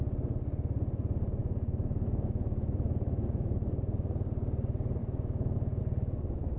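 Royal Enfield Classic single-cylinder engine running steadily through a loud, illegal aftermarket exhaust: an even, rapid low thump with no revving.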